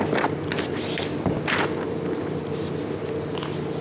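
A sheet of printer paper being handled: a few short crackles and taps in the first two seconds, the loudest about one and a half seconds in, over a steady faint hum.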